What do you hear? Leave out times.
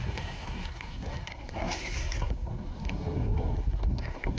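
Wind rumbling on the microphone.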